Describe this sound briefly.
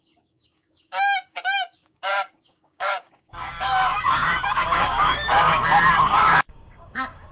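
A flock of domestic ducks and ducklings calling over one another in a dense, loud chorus.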